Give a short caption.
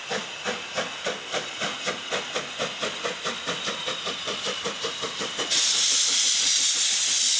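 Narrow-gauge steam locomotive pulling away: sharp exhaust beats that come quicker and quicker.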